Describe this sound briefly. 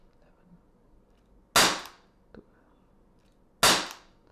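CZ 75 P-07 Duty CO2 BB blowback pistol firing single shots in slow, steady succession.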